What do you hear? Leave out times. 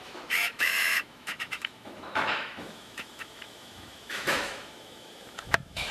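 Handling noise from a camera being carried and moved about.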